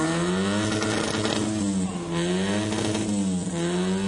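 Classic Mini's four-cylinder A-series engine revved hard through a loud performance exhaust, the engine note climbing and dropping about three times in repeated blips. The run reads 119.6 on the sound meter.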